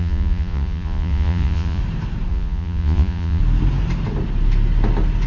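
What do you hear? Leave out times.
Toyota Tacoma pickup's engine pulling under load as the truck crawls up a rock ledge.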